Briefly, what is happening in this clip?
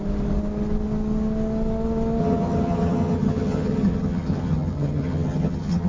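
A Renault Clio 3 RS's 2.0-litre four-cylinder engine heard from inside the cabin under hard acceleration on a race track, its pitch climbing slowly and steadily.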